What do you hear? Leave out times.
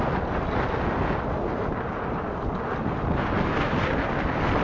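Wind buffeting the microphone over the rumble of a gravity-powered kart's tyres rolling downhill on loose slate gravel.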